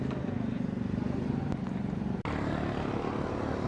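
A motor vehicle's engine running steadily close by, a low pulsing drone. The sound cuts out for an instant about two and a half seconds in and comes back with more hiss.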